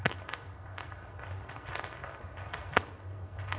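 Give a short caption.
Worn optical film soundtrack between lines of dialogue: a steady low hum under scattered crackles.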